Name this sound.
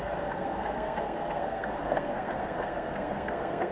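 turn signal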